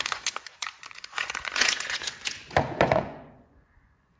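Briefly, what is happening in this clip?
Lux Purple Lotus soap wrapper being unwrapped by hand, a long run of crinkling and tearing as the wrapper is peeled off the bar.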